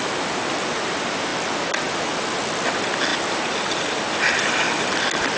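Steady hiss of water around a paddled kayak, broken by two sharp clicks about three and a half seconds apart, with faint small ticks just before the second.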